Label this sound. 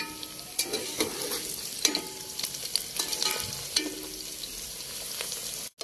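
spatula stirring pot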